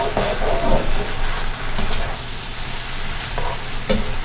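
Chicken stock sizzling and bubbling in a hot skillet of sliced bell peppers and onions as the pan is deglazed, with occasional scrapes of a slotted spatula against the pan as it is stirred.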